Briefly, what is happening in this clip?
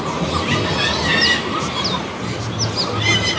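Birds chirping: scattered short, high calls that fall in pitch.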